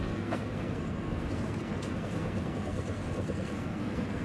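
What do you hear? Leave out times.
Cabin noise inside an Airbus A350-900 taxiing: a steady low rumble of the idling engines and air conditioning, with a few faint light clicks.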